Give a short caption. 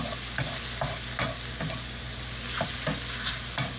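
Mushrooms, onion and greens sizzling in a stainless steel frying pan while a wooden spatula stirs them, knocking and scraping against the pan in short clicks.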